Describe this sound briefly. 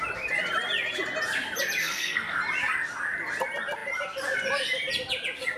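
White-rumped shamas singing, several at once: a loud, continuous tangle of rapid chattering phrases, trills and whistles, with a few longer held notes.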